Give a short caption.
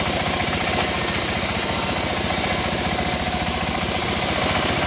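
Homemade band sawmill and its stationary engine running steadily while sawing teak.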